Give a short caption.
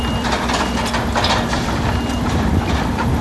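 Diesel engines of a bulldozer and dump trucks running under load, with scattered clanks.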